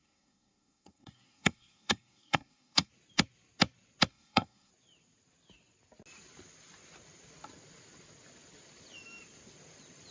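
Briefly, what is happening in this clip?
Hammer nailing wooden gate poles together.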